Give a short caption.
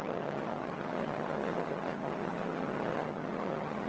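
Motorboat running steadily at cruising speed, its engine a constant low hum under the rush of water along the hull and wind on the microphone.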